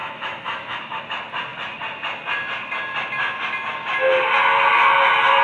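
MTH 4-6-4 J-1e Hudson model locomotive's Proto-Sound 3.0 system playing steam chuffing, about three to four chuffs a second with hiss. About three and a half seconds in, a louder held steam whistle of several tones sounds over the chuff.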